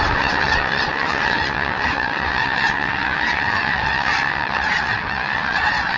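A huge flock of geese in flight, many birds honking at once in a steady, dense chorus.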